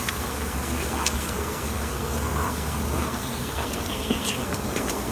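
Honeybees buzzing steadily around a feral colony disturbed during its removal, with a few faint clicks.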